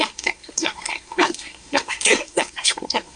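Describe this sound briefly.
Raw webfoot octopus handled with bare fingers on a wooden cutting board: a dense run of wet, sticky clicks and squelches.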